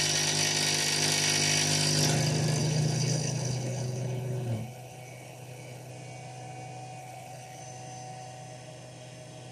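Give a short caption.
Small CNC milling machine running a 10 mm end mill through quarter-inch steel bar, the spindle motor humming steadily. The cut gets much louder.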